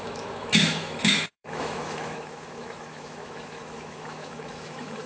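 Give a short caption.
Taro cubes deep-frying in hot oil in a wok, a steady sizzle.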